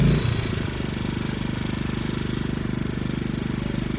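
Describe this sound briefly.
Two portable inverter generators, a Generac iQ2000 and a Honda EU2000i, running.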